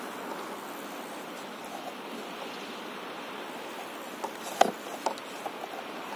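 Small waves lapping around a stand-up paddleboard on the sea, a steady wash. About four and a half seconds in there are a few sharp clicks, one much louder than the rest.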